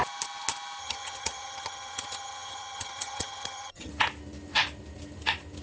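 Kitchen knife chopping a block of tempeh into cubes on a plastic cutting board: a string of irregular taps and clicks as the blade meets the board.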